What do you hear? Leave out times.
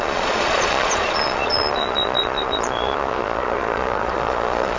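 The Fundy Rose car ferry passing close by, a steady drone from its engines and hull.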